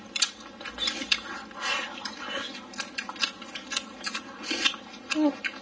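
A person chewing a mouthful of braised pork belly, potato and rice with the mouth close to the microphone: irregular wet mouth clicks and smacks, several a second.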